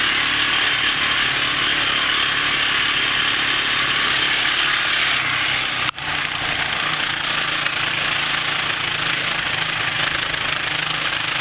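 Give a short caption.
Quad (ATV) engines running steadily at riding speed under a constant rushing noise.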